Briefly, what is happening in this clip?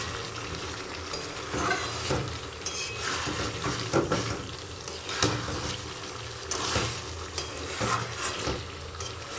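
A steel spatula stirring and turning chicken curry in a metal pan, with repeated scrapes and knocks against the pan. The thick gravy sizzles and bubbles underneath.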